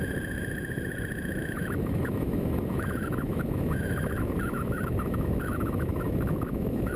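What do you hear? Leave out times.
Heavy wind noise buffeting the microphone on a moving motorcycle.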